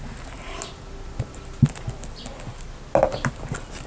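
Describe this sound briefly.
Hands working sticky glue slime on a tabletop.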